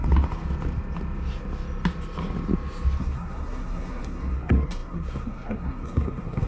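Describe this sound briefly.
Irregular soft clicks and rustles of kittens moving, licking and grooming on a lap close to the microphone, over a faint steady hum.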